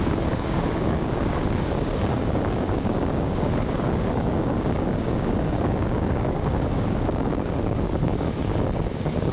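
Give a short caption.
BMW S1000RR inline-four sport-bike engine pulling hard at highway speed.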